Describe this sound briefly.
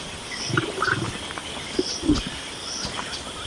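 Lions at a buffalo carcass giving occasional short, low growls over a steady high insect drone.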